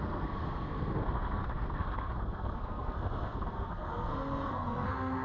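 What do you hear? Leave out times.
Snowmobile engine running while riding, over constant rushing noise.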